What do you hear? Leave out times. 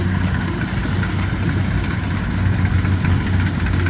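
Kubota DC70 combine harvester's diesel engine running steadily under harvesting work, a continuous low hum with a light ticking rattle over it.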